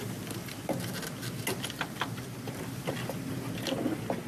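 Scattered light clicks and taps of hands fitting rubber oil catch can hoses among plastic parts in an engine bay, with two sharper clicks about one and two seconds in.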